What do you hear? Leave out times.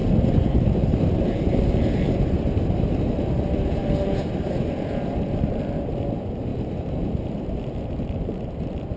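Wind rushing over a camera mounted outside a moving 2011 Ford F-150 EcoBoost pickup, with a low rumble of tyres and engine, gradually getting quieter.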